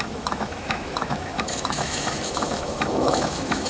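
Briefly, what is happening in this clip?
Homemade Stirling hot-air engine running, its flywheel and crank linkage making a quick, steady clicking.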